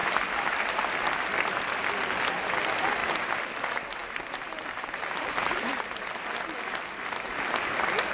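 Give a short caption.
Opera audience applauding: dense, steady clapping that fills the hall, with a few brief voices shouting over it.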